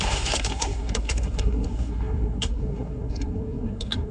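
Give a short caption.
Steady low hum inside a car cabin.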